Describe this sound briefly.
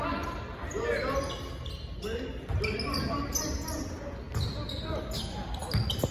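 A basketball bouncing on a hardwood gym floor during a game, with indistinct shouts and voices echoing in the hall.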